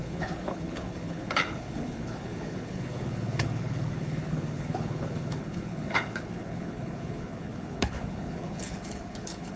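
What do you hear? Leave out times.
Scattered sharp knocks and metal clinks over a steady background hum at a naan tandoor: dough being handled and slapped, with metal tools and dishes clinking.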